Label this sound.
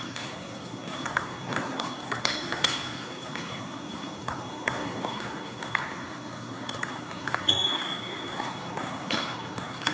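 table tennis ball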